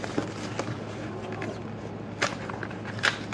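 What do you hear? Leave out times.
Clear plastic tape being handled and pulled, crinkling and crackling.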